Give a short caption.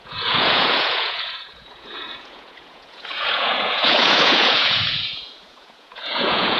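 Small waves breaking and washing up a pebble beach.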